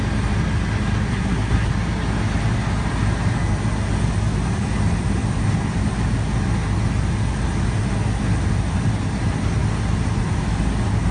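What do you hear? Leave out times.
Steady helicopter noise in flight, heard from inside the cabin.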